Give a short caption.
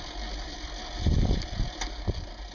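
Sport-On Explorer II off-road handbike rolling over a rough dirt forest trail, heard from a camera on its handlebars.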